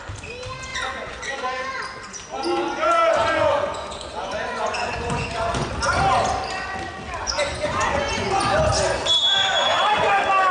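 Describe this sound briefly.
Futsal ball being kicked and bouncing on a hardwood court, with players and benches shouting calls, all echoing in a large sports hall.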